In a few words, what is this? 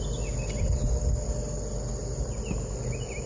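insects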